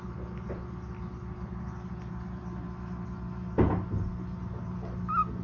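A low steady hum with a single sharp knock about three and a half seconds in, then a brief high squeak from a newborn basset hound puppy near the end.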